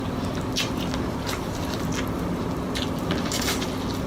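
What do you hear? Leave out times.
Biting and chewing kernels off a buttery ear of steamed corn on the cob, in short sharp mouth clicks and smacks at irregular intervals.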